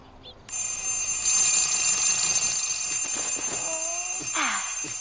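Alarm clock ringing: it starts suddenly about half a second in, then rings steadily on several high tones.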